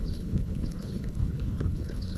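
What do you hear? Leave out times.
Wood fire crackling, with frequent sharp pops scattered over a steady low rumble.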